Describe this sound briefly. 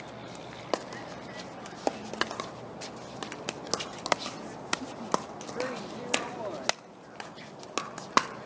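Pickleball paddles striking a plastic pickleball during rallies: a run of sharp pops at an irregular pace, some louder and nearer, others fainter.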